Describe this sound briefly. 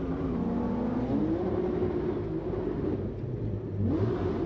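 Four-wheel-drive truck engine revving hard and easing off again and again as it works through the course, its pitch rising and falling several times.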